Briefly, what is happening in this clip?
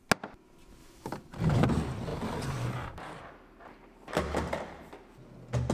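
Two sharp latch clicks as the compartment under the van's platform is unlocked.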